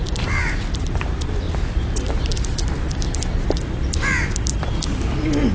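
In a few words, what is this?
crow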